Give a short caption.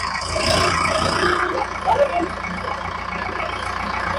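A vehicle engine running steadily, with a fine rapid low pulse.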